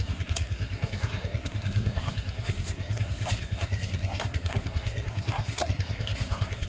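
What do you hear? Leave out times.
An engine running steadily in the background with a fast, even low throb. Over it, hands squelch thick masala paste onto fish pieces in a bowl, giving soft wet clicks.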